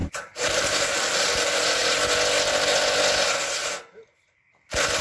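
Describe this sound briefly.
A John Deere compact tractor's diesel engine idling steadily.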